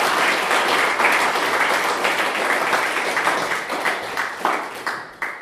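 Audience applauding, thinning out to a few scattered claps and then cutting off suddenly near the end.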